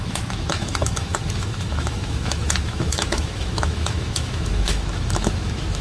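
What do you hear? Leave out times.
Wood fire crackling in the firebox of a wood-burning cookstove, sawn planks burning over embers.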